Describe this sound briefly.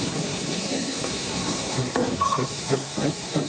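Small 1860s open-cab steam tank locomotive working along the line, its exhaust chuffing.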